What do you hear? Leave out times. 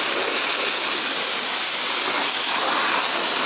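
Pressure washer jet spraying steadily: a loud, unbroken hiss of high-pressure water blasting a car wheel and hubcap.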